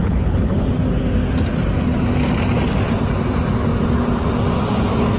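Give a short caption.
Steady low rumble of a road vehicle, with no sharp events.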